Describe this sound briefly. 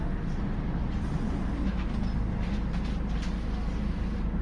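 Interior noise of a Volvo Wright Renown single-decker bus: a steady low drivetrain churn that sounds like a washing machine, which the uploader takes for a failed differential, with scattered light rattles and clicks.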